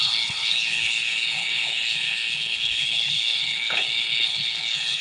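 Electric hair clippers buzzing steadily as they trim the hair at the nape and side of the head.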